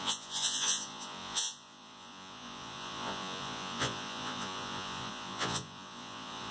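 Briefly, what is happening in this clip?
Light clicks and clinks of small metal hardware and an Allen key against plastic parts as they are handled and fitted.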